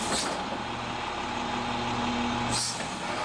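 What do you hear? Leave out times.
Garbage-truck engine running steadily while the hydraulic cart tipper cycles.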